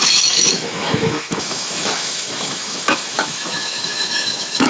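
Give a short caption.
Food sizzling steadily in a hot pan, with metal utensils clinking and knocking against pots and pans.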